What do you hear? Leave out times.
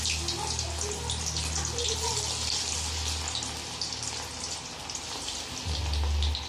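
Masala-coated cauliflower florets deep-frying in hot oil in a steel pot: a dense, steady crackling sizzle full of small pops as more pieces are dropped in.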